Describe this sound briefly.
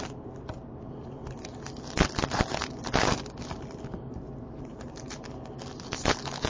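Foil wrappers of 2015 Topps Chrome football card packs being torn open and crinkled, one pack after another.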